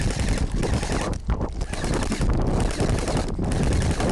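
Airsoft electric rifle firing long full-auto bursts, a fast buzzing rattle of shots broken by a few short pauses.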